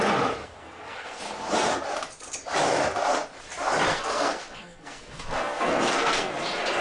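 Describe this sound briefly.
Indistinct voices in short bursts with pauses between, while a Can-Am Maverick X3 side-by-side is pushed by hand.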